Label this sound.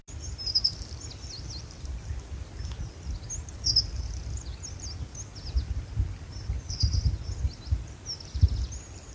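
bird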